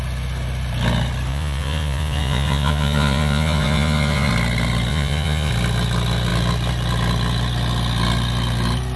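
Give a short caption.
Heavy construction machinery's diesel engine running steadily and loudly, with a few short clanks.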